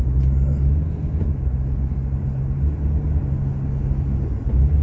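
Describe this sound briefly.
Car engine and road rumble heard from inside the cabin while driving, a steady low drone whose engine note rises and shifts in pitch as the car speeds up and changes gear.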